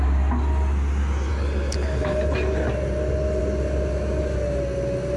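XCMG XE135B excavator's Isuzu 4BG1 diesel engine running steadily under working load, a deep continuous rumble as the machine swings and digs. A few light knocks come about one and a half seconds in, and a steady whine joins them and holds on.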